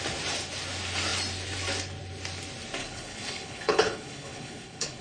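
A metal telescopic pipe for a stand dryer being handled over its upright column. There is soft rustling, then a couple of light metal clicks about three and a half seconds in and a louder, sharp metal clink near the end.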